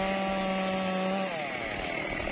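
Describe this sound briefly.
Petrol chainsaw cutting sonokeling (Indian rosewood) logs.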